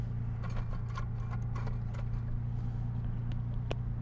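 Pickup truck engine idling steadily, heard from inside the cab as a low even hum. A few light clicks come over it, the sharpest just before the end.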